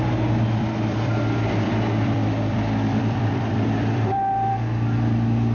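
Motorboat engine running steadily with a low hum, over the rush of water and wind as the boat moves. A brief high tone sounds about four seconds in.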